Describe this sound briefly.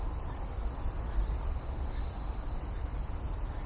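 Outdoor ambience: a steady low rumble with faint high-pitched chirps now and then.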